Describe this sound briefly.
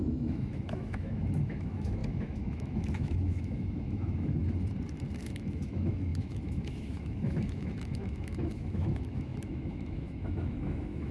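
Steady low rumble of a passenger train running, heard from inside the coach, with occasional faint clicks and rattles.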